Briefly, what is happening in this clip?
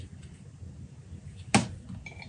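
Small steel parts clinking on a steel workbench: studs and nuts picked up and rattled, studs threaded by hand into a steel turbo flange plate, with runs of quick ringing ticks and several sharper knocks as parts are set down.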